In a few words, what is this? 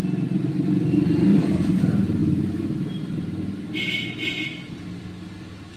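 vehicle engine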